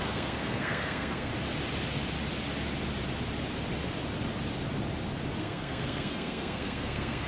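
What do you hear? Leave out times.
Steady rushing noise, even from low to high pitch, with no distinct events.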